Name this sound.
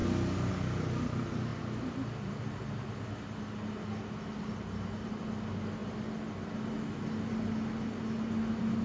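sewing machine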